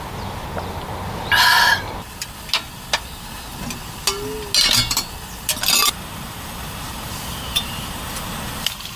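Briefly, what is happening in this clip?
Clinks of a small metal kettle's wire handle and lid as it is handled on a portable gas stove.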